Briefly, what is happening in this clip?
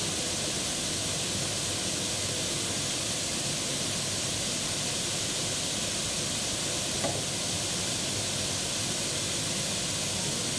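Steady, even hiss with a couple of faint clicks.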